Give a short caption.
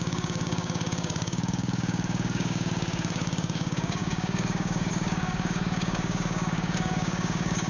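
Homemade garden tractor's 6.5 hp single-cylinder engine running steadily under load as the tractor pushes wet snow with its front blade.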